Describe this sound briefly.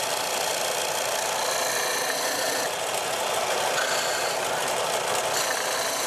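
Harbor Freight combination belt and disc sander running with a piece of cherry pressed hard against its 6-inch sanding disc: a steady abrasive hiss of grit on wood over the motor. The motor holds its speed under the hard pressure without stalling.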